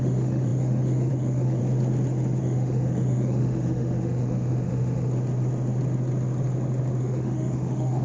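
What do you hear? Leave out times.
Sonalika DI 750 III RX tractor's diesel engine running steadily while it drives a straw reaper at work, the reaper's cutting and threshing mechanism adding a dense mechanical noise over the engine.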